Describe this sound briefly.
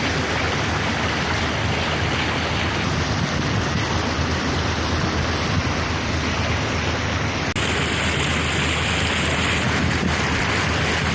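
Steady rush of water as a moving boat's bow pushes through the river, picked up by a phone at the bow, with some wind on the microphone.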